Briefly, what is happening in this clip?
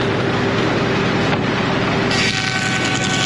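Frick circular sawmill running while sawing poplar boards: a steady machinery hum from the mill's drive and carriage.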